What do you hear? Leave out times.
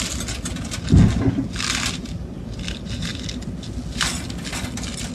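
Small plastic bag crinkling as purple craft crystals are shaken out and patter into a plastic sun catcher mold on aluminum foil.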